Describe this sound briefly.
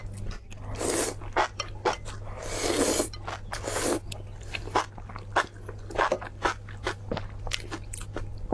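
Close-miked eating of noodles and enoki mushrooms: steady chewing with many small wet clicks and crunches, broken by several longer slurps. A steady low hum runs underneath.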